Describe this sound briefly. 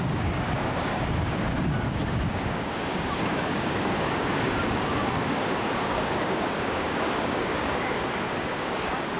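Ocean surf breaking and washing up the beach: a steady, even rush of waves.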